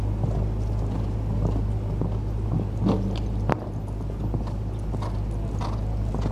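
Hoofbeats of a show-jumping horse on sand arena footing as it approaches, jumps and canters away, with a single sharp knock about three and a half seconds in as it lands over the fence. A steady low hum runs beneath.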